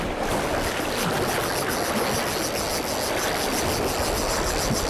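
Steady rush of a fast river's current, with water swirling and splashing around wading legs.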